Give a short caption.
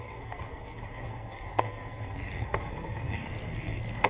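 Cyclocross bike being ridden over rough ground.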